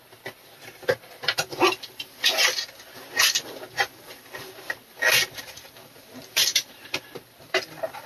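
A clear plastic compartment box of small ship-model fittings being handled and turned over on a cutting mat: scattered plastic clicks and knocks with short rustles, a few sharper clicks among them.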